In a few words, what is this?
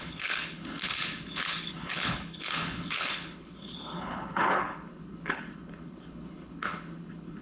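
pepper grinder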